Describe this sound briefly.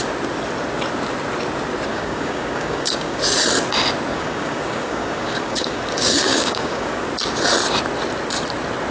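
Thin konjac bibim noodles being slurped, about six short hissing slurps at uneven intervals.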